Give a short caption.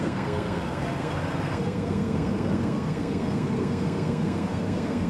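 Jalebi batter sizzling as it is piped in spirals into a wide kadai of hot oil, over a steady street rumble.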